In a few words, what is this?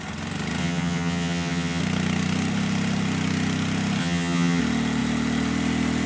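UTV engine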